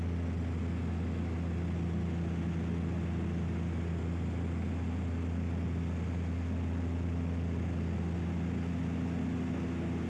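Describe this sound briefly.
Propeller airplane's engines and propellers heard from inside the cabin in cruise: a loud, steady drone with a deep hum and several steady tones above it that slowly swell and fade.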